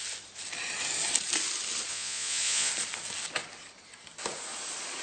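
Plastic parcel wrapping rustling as it is pulled off a box by hand, with a few sharp crackles along the way. Near the end, the cardboard box sleeve rubbing and scraping as it slides off.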